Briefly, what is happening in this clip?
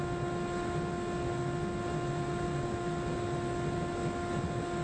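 Falcon Evo FPV flying wing's electric motor and propeller in flight, heard from the plane's onboard camera over a rush of wind.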